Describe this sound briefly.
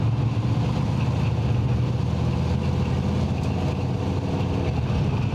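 Dirt-track modified race car's engine heard loud from inside the cockpit, running hard under racing throttle. Its pitch falls and climbs again several times as the driver lifts and gets back on the gas through the turns.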